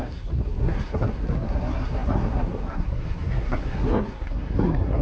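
Wind rushing over the action camera's microphone as a Scott Voltage 720 mountain bike descends a dry dirt trail, with a steady low rumble from the tyres on the ground and irregular clatter and knocks as the bike hits bumps.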